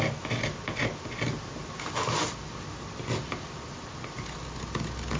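White pencil drawing a cut line on a Kydex thermoplastic sheet: a series of short scratchy strokes, closely spaced at first and thinning out in the second half.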